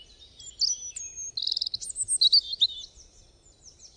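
Birdsong: chirps, whistled glides and a rapid trill, loudest around the middle and thinning out toward the end.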